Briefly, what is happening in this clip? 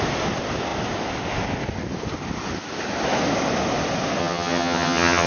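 Ocean surf breaking and washing up the beach, a continuous rushing that swells louder with each set of waves, with wind buffeting the microphone.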